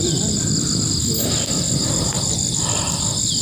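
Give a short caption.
Steady, high-pitched chorus of insects such as crickets or cicadas, holding two pitches without a break, with faint voices in the background.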